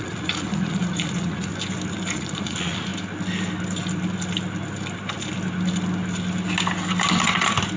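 Whisk beating thick pancake batter in a bowl: wet squishing with light taps of the whisk against the bowl, growing busier and louder near the end. A steady low hum runs underneath.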